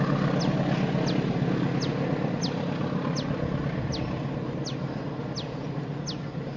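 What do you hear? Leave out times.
Diesel-hauled passenger train passing at a distance.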